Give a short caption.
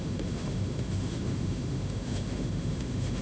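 Stylus tapping and scratching on a writing tablet as an equation is written out: faint irregular clicks over a steady low hum.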